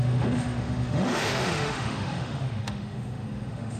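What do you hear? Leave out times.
Porsche 911 GT3 Cup race cars' flat-six engines running at low speed.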